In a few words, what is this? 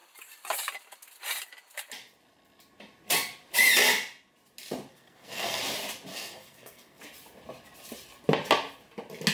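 cordless drill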